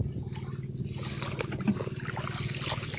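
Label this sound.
wading water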